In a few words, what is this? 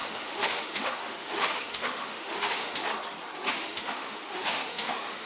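tray forming machine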